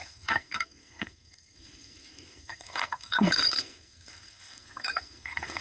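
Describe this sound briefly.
Rustling of weeds and dry leaves, broken by sharp clicks and light clinks of old china plates being touched and moved. It comes in irregular bursts.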